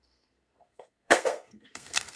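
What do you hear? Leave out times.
Foil wrapping of a sealed trading-card box and pack being torn open and crinkled by hand, in two stretches.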